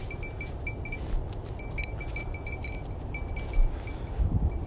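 Small bell on a bird dog's collar jingling in short, irregular clinks as the dog moves through the grass.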